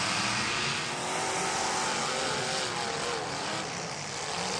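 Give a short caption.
Engines of several demolition derby cars revving hard as they race, their pitches overlapping and rising and falling as the drivers get on and off the throttle.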